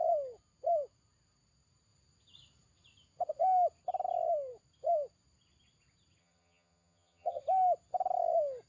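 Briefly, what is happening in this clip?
Spotted dove cooing.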